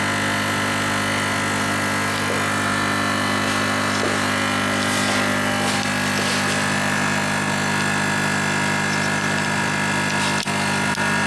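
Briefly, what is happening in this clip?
Elektra Micro Casa Semiautomatica espresso machine's vibratory pump buzzing steadily while a double espresso is brewing.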